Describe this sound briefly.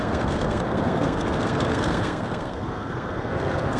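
Wind rushing over the microphone of a camera carried aloft by a kite.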